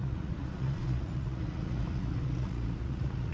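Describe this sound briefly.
Street traffic: a steady hum of car engines and tyres on a nearby road.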